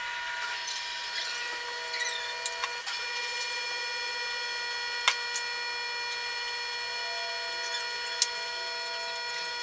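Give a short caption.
Scattered light clicks and taps of scissors and construction paper being handled on a wooden tabletop.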